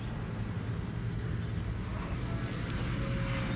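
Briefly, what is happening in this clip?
Outdoor ambience: a steady low hum with faint, scattered bird chirps.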